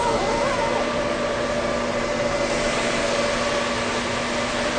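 Many computer fans running steadily: the cooling fans of GPU mining rigs under mining load. The sound is an even rush of air with a few steady hum tones in it.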